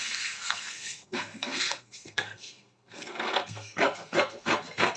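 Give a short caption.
Paper pattern pieces being handled, folded and slid across a wooden table: bursts of rustling and crinkling.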